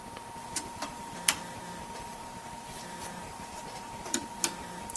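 A few faint clicks from a hand working the controls and input connector of a Tektronix 2235 oscilloscope. A faint steady whine lies underneath.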